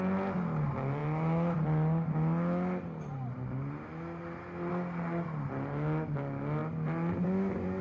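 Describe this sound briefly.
Toyota KE70 Corolla's engine revving hard, its pitch climbing and dropping several times, with tyres squealing as the car slides around the cones.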